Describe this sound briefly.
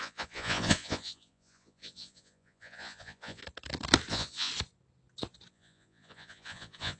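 Scissors cutting paper.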